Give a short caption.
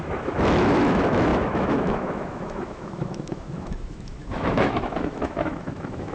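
Thunder from close lightning in a supercell.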